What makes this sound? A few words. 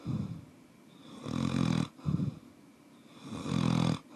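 dog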